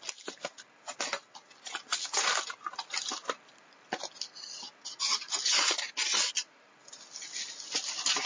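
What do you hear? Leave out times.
Crinkling and rustling of plastic shrink wrap, cardboard and foil card packs as a sealed hockey card box is opened and its packs handled, in quick bursts with clicks.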